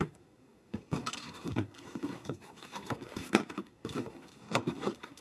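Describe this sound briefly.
Cardboard trading-card boxes being handled and opened by hand.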